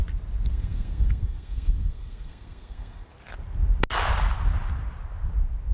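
Roter Korsar firecracker, a small 1.5 g banger, going off with one sharp bang about three and a half seconds in. Its report dies away over about a second.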